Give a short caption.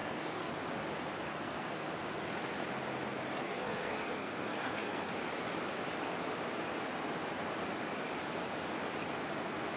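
Steady waterfront ambience: wind and water noise, with a constant high-pitched hiss over it.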